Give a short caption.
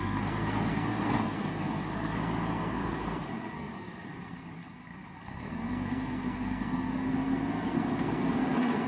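JCB backhoe loader's diesel engine running under load while its front bucket scoops and carries stones. The engine note steps up and down with the throttle, and the sound dips briefly a few times.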